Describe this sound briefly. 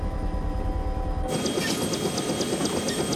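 Helicopter running.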